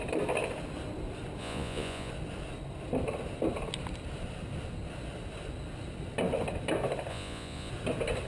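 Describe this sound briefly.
Alpine coaster sled rolling down its metal rail track.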